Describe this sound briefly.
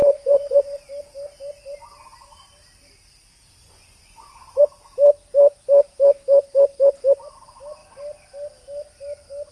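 White-eared brown dove calling.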